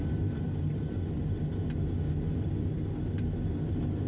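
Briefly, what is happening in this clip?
John Deere 624J wheel loader's diesel engine running steadily at working speed while plowing snow, heard inside the cab. A faint high whine comes and goes over the engine.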